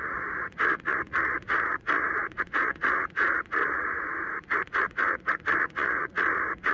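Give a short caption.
Choyong LC90 radio's speaker hissing with shortwave band noise in upper sideband on the 20-metre amateur band.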